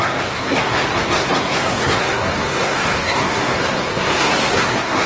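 Covered hopper cars of a CSX grain train rolling past: steel wheels on the rails making a steady rolling noise with irregular clacks.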